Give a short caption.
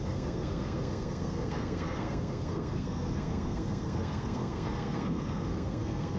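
Footplate noise of LNER Class A4 steam locomotive 60009 under way: a loud, steady rumble and rattle, heavy in the bass.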